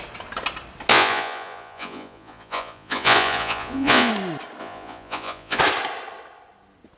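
Four shots from a clay-shooting shotgun, a second or two apart, each with a sharp crack and a fading tail. A short falling tone follows the third shot.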